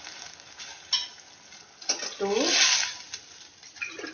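Water poured from a glass into a hot pressure pan of fried vegetables. It splashes in with a rising gurgle about two and a half seconds in and sizzles against the hot oil, with a light knock about a second in and a shorter gurgle near the end.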